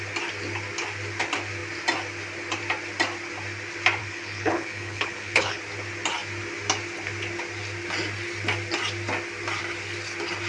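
A steel spoon stirring dal and seeds in hot ghee in a small steel tadka pan, giving irregular sharp clicks and ticks a few times a second over a faint steady hum.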